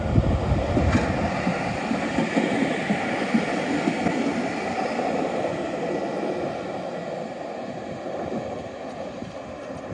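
Tatra KTNF6 articulated tram passing close by: a loud rumble of wheels and running gear on the rails, with a sharp click about a second in, fading slowly as the tram moves away.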